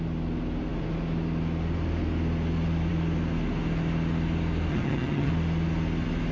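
Piper Twin Comanche PA-30B in cruise flight, heard from inside the cabin: its two four-cylinder Lycoming piston engines make a steady drone with a strong low hum.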